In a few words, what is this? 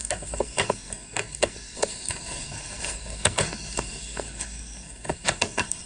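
plastic parts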